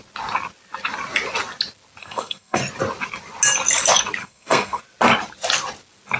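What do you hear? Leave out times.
Soft, irregular chewing and mouth sounds of a person eating pasta and fried sausage, with small clicks of a metal fork against the plate.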